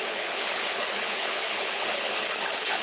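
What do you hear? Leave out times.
Food frying in a non-stick pan, a steady loud sizzle.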